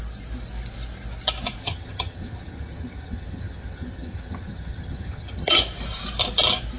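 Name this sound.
frying pan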